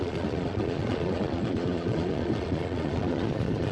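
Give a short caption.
Passenger train coach running along the track, heard from on board: a steady rumble of wheels on rail with a scatter of clicks over the joints.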